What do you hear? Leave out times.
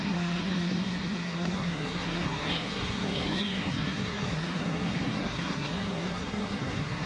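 Egg batter and noodles sizzling in hot oil in a takoyaki pan, over steady road-traffic noise.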